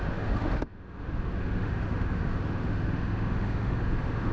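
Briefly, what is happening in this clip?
Kawasaki Versys 650 parallel-twin motorcycle engine running steadily while riding in traffic, with wind rumbling on the microphone.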